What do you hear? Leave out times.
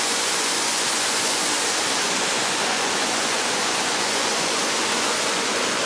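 Steady rush of water from small waterfall cascades spilling over rock ledges into a pool.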